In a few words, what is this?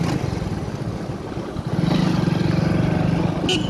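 motorbike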